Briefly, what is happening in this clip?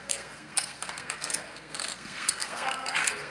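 Poker chips clicking at the table: many short, irregular light clicks, with faint voices murmuring in the room.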